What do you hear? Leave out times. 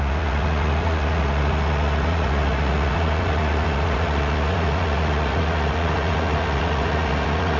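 Steady low mechanical drone with several steady humming tones, like a vehicle engine running at an even speed, with no revving.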